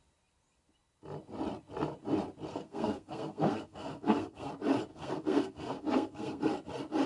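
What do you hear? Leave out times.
Freshly sharpened wooden-handled hand saw cutting through timber with rapid, steady back-and-forth strokes.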